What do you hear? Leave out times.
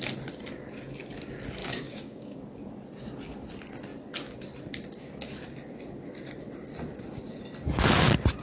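Charred banana leaf crinkling and tearing as hands peel it open from around a fried fish, in scattered crackles and rustles.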